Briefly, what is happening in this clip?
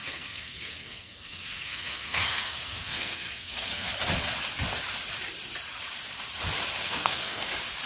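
Water running and splashing: a steady hiss with scattered small splashes.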